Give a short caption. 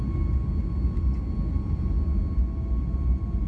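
Jet airliner engines at takeoff power.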